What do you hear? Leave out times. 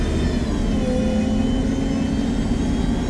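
MAN Lion's City G NG313 CNG articulated bus with a Voith automatic gearbox pulling away.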